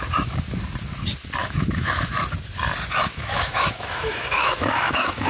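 An English bulldog and a Boykin spaniel playing together, making short dog sounds in quick bursts that come more often in the last two seconds.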